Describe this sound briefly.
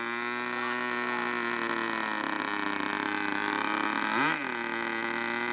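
Model airplane glow-plug engine running on the ground, a steady buzz.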